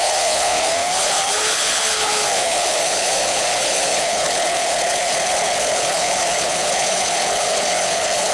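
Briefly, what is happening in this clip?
Toyan FS-L400 inline four-cylinder four-stroke nitro model engine running loud at a fast idle, revved up and back down several times by hand on the throttle.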